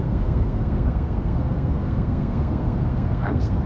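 Downtown city street traffic: a steady, loud low rumble with no distinct events.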